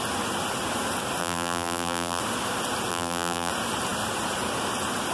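Small woodland stream running over rocks, a steady even rushing. The sound drops out for a split second near the end.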